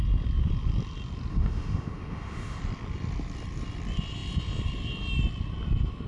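Engine drone and road rumble heard from a moving vehicle, with gusts of wind on the microphone. A higher, steady whine of several tones rises over it for a second or so after the middle.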